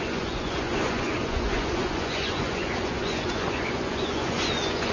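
Outdoor ambience: a steady faint background noise with short, high bird chirps every second or so.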